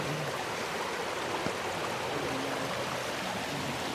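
Steady rush of water from a shallow rocky stream running over stones.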